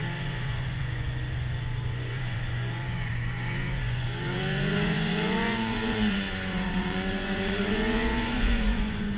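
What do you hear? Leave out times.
Arctic Cat snowmobile engine running under way.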